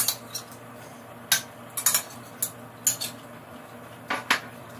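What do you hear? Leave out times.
Cooking utensil knocking and scraping against a large pot while stirring a chicken-and-pineapple stew.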